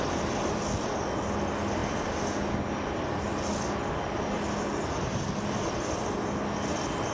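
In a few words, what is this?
jet engine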